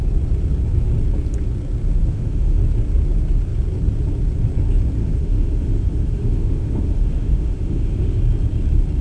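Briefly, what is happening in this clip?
Steady low rumble of a moving passenger train, heard from inside the carriage.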